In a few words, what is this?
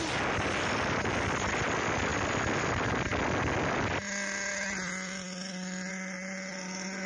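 nitro engine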